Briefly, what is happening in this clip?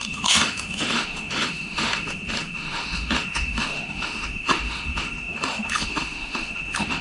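Close-miked eating by hand: chewing and mixing rice and curry.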